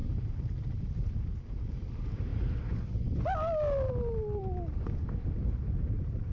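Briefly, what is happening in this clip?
Wind buffeting the microphone over a steady low rumble of a mountain bike rolling down a trail.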